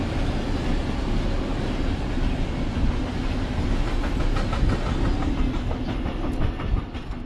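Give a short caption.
SNCF BB 64600-class diesel locomotive hauling a ballast train past.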